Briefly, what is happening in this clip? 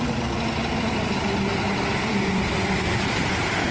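Diesel engines of Scania tour coaches running at low speed as they move off and pass by, a steady low engine sound with no horn.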